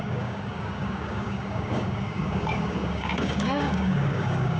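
A drinking glass set down on the table with a sharp clack about three and a half seconds in, followed at once by a brief sound that slides in pitch. A steady low hum runs underneath throughout.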